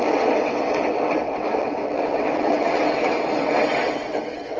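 Movie sound of a row of tall wooden library bookcases toppling one into the next, books spilling: a continuous clatter and crash that dips briefly near the end, then surges again.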